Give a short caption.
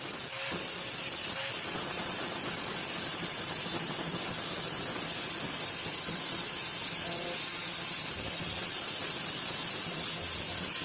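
Handheld electric angle grinder running steadily with its abrasive disc pressed against an old steel knife blade, grinding the metal and throwing sparks: a continuous high hiss with a faint steady motor whine underneath.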